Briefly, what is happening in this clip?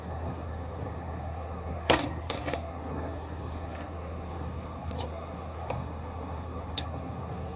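Mahjong tiles clacking as they are drawn and discarded on a felt-topped table.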